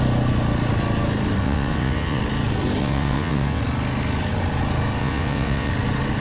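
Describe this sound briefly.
ATV engine running under way, its pitch rising and falling several times as the throttle opens and closes.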